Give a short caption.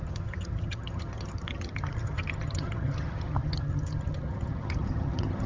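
A cat and kitten eating wet cat food from a plate close to the microphone: many small wet chewing and lapping clicks over a steady low rumble.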